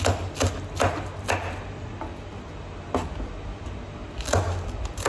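Knife slicing green chilies on a cutting board: sharp taps of the blade striking the board, about five in quick succession at first, then a short pause and a few more spaced-out cuts.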